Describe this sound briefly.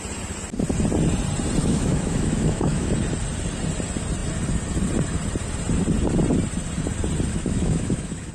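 Street traffic: motor scooters and cars running past in an urban street.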